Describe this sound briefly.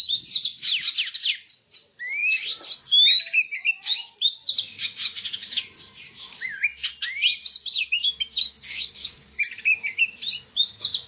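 Oriental magpie-robin (kacer) singing in breeding condition: phrase after phrase of quick rising whistles mixed with harsher chattering notes, with short pauses between phrases.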